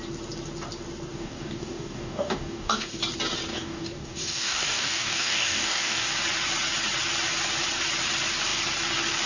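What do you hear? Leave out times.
Stir-frying in a wok with a metal spatula.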